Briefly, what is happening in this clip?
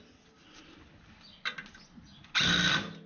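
Cordless impact driver running in short bursts.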